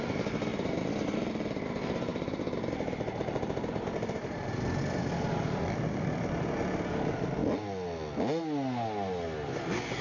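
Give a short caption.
Several dirt bike engines running as the group rides slowly across a gravel lot.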